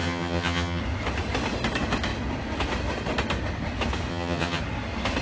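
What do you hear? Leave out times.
Intermodal freight train cars rolling past, a steady rumble with the wheels clicking over the rail joints.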